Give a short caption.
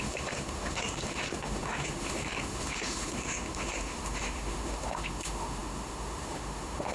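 Close-miked chewing of boiled pelmeni dumplings: soft wet mouth clicks and smacks scattered throughout.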